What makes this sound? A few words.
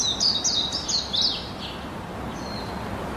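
bird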